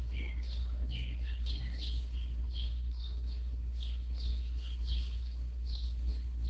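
A small bird chirping over and over, short high chirps that each drop in pitch, about two or three a second, over a steady low hum.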